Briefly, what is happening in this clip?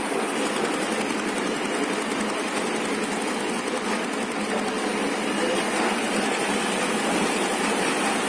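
QH850 crash-lock bottom folder gluer running at production speed, its belts and rollers feeding small cartons through. It makes a steady, even mechanical noise with a strong high hiss and no breaks.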